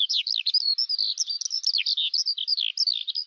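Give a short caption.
Eurasian skylark (Alauda arvensis) singing: a rapid, unbroken stream of high warbling and trilling notes that runs on without pauses.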